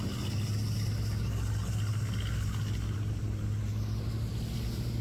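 Fishing boat engine running steadily at speed during a boat race, a loud, even drone with a rush of wind and water over it.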